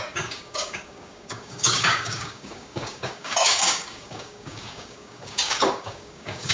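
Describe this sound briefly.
Scattered light clinks and knocks of kitchenware being picked up and put away, among them a stand mixer's metal paddle attachment and bowl.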